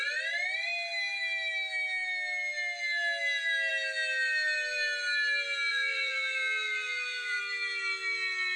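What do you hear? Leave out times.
Outdoor civil-defense warning siren sounding for a severe thunderstorm.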